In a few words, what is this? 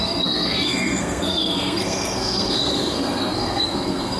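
birds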